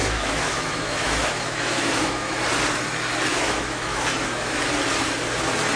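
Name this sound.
vacuum cleaner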